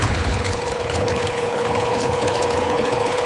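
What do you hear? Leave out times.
Model train running on the layout track: a steady electric motor whine with a low rumble and the clicking of wheels over rail joints.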